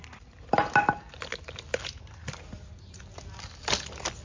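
Hands pulling cooked meat, tendon and cartilage apart on a boiled cow head: soft tearing and crinkling with a few knocks against the wooden chopping block, the sharpest about a second in and another near the end.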